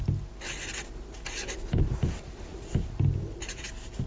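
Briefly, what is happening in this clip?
Marker pen writing on a wall board.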